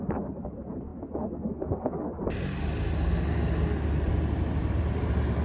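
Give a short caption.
Outdoor ambience with a steady low rumble.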